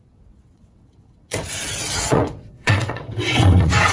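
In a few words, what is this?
glass cutter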